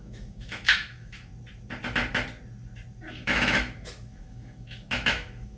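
Handling noise from a plastic twist-lock suction hook base being rotated against a glass shower panel: several short, scattered scrapes and clicks, one a little longer near the middle.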